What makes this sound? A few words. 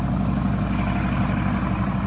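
motorboat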